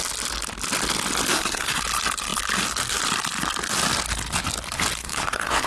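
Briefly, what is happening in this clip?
Thin plastic snack bag crinkling and crackling as hands grip, twist and tear it open.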